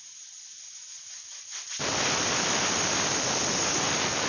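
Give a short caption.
Aluminium pressure cooker on a gas burner letting off steam.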